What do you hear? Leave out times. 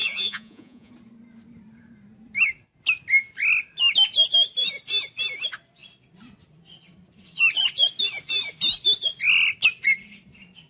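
Oriental magpie-robin (kacer) singing in five loud bursts of fast, varied notes, mixing clicky chatter with whistles, with short pauses between bursts.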